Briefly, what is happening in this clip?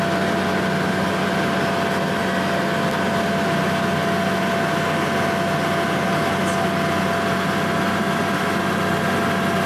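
Ferry boat's engine running steadily under way, a constant drone heard from on board.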